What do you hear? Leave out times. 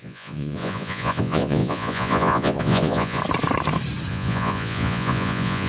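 Chromag Rootdown steel hardtail mountain bike ridden down a dirt singletrack: tyres rolling and skittering over the trail, with knocks and rattles from the bike and wind rushing on the microphone.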